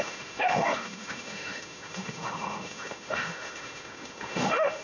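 A dog giving a short, sharp bark about a second in and another short call near the end.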